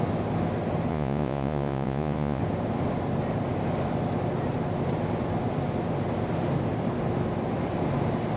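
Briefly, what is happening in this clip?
Scania P410 truck's diesel engine running at a steady cruise, heard from inside the cab with tyre and road noise.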